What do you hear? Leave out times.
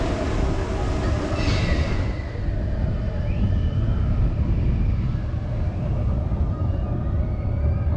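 Vekoma steel roller coaster train rolling along its track: a steady rumble of wheels on rail.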